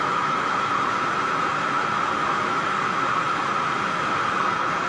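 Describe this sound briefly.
Glassworking torch flame burning with a steady, unchanging hiss, with a steady tone running through it, while a tungsten lead wire is sealed into glass.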